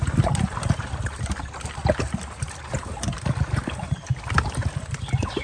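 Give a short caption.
Irregular light clicks and scrapes of a nut driver turning the screw of a stainless worm-gear hose clamp on a pool pipe fitting, loosening the clamp to free a temperature sensor, over a low rumble.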